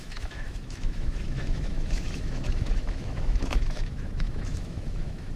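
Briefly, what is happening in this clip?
Mountain bike descending a dry dirt trail: wind buffeting the microphone over the rumble of tyres on dirt and the bike rattling over bumps.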